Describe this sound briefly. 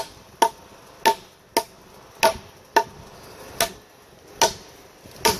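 Dirty Bear Bowie knife chopping into a wooden 4x4 post.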